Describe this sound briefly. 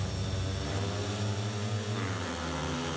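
A pack of speedway motorcycles racing, their single-cylinder 500 cc methanol engines at high revs, the pitch rising and falling repeatedly as the bikes accelerate and back off through the bends.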